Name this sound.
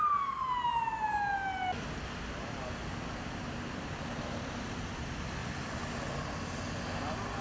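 siren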